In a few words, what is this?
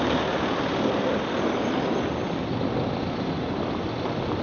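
semi truck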